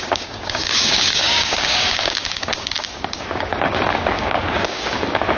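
New Year's Eve fireworks and firecrackers going off in quick, irregular succession, near and far, in a dense run of sharp cracks and pops. A hissing rush comes in about half a second in.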